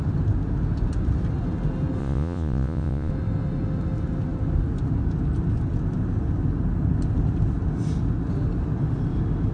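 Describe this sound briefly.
Steady low rumble of a car being driven, heard from inside the cabin: tyres on the road and the engine, with a few brief knocks from bumps in the road.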